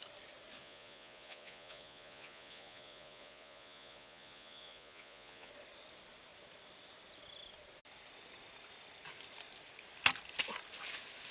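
Insects trilling steadily, a high continuous chorus. In the second half come several sharp clicks and knocks, the first of them the loudest.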